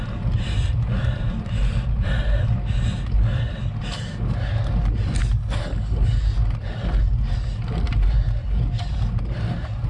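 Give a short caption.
Rider breathing hard in a quick, steady rhythm during a maximal effort up a steep climb, over a continuous low rumble of road vibration picked up by the bike-mounted camera on rough tarmac.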